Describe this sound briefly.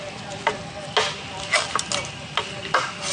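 A cleaver chopping at a green bamboo stalk on a wooden chopping board.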